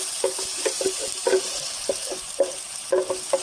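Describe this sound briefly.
Blended spice paste of shallots, garlic, dried chilli, galangal and ginger frying in hot oil in a wok.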